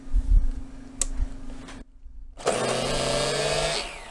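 A few low knocks, then an electric starter box spinning up a nitro RC engine (Maxy's Cinco 2.0) to start it: a steady drill-like motor whine that winds down with a falling pitch near the end.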